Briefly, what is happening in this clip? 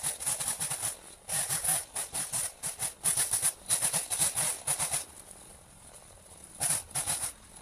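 Saw cutting dead birch trunk and branches: repeated short bursts of cutting noise with brief pauses between them, run fast as the work is sped up.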